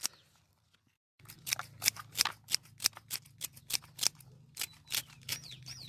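Scissors snipping through fresh celery stalks, cutting them into small pieces: a quick run of crisp cuts, about four a second, starting about one and a half seconds in.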